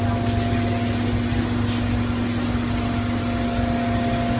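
Steady electrical hum of a small shop's equipment, holding a couple of fixed tones, with a few faint ticks of handling or footsteps.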